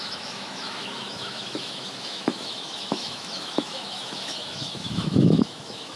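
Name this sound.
footsteps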